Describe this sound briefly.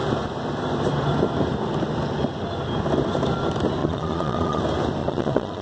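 Moving vehicle running along a rough road, a dense rumble of engine and road noise with wind buffeting the microphone.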